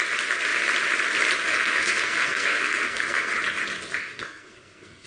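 Audience applauding, the clapping fading out about four seconds in.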